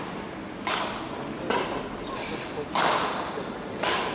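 Badminton racket hits on a shuttlecock, four sharp cracks about a second apart with a rally's uneven rhythm, each ringing on in a large hall's echo.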